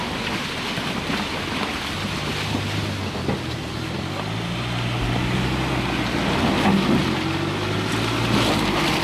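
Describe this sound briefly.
Skoda Kodiaq Scout SUV crawling off-road through wet mud: its engine running at low revs over a steady hiss and slosh of tyres in the mud.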